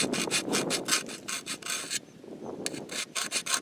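Hand file rasping across the steel teeth of an arborist pruning saw in quick short strokes, about five a second, sharpening the cutting edges. The strokes pause about two seconds in and pick up again near the end.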